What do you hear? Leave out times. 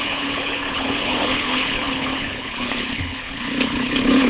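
Off-road motorcycle engine heard from on the bike as it rides a dirt trail, the revs rising and falling again and again with the throttle.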